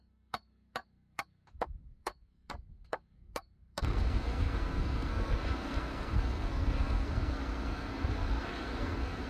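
Hammer driving a nail into a wooden board with quick, even strikes, about ten blows at roughly two and a half a second. A little over three and a half seconds in, the hammering stops suddenly and a loud, steady rushing rumble takes over.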